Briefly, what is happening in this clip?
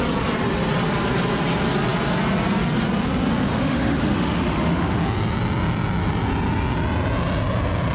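Lockheed Martin F-35 Lightning II fighter jet flying over, its single F135 turbofan engine roaring.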